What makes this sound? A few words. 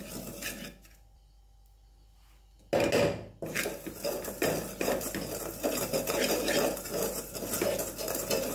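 spoon and pot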